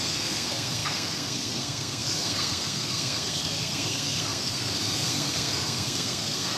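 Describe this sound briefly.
Steady hissing machine noise with a low hum from a running high-frequency wood-panel assembly press, with a few sharp knocks.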